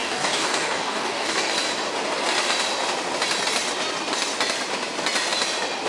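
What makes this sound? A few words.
freight train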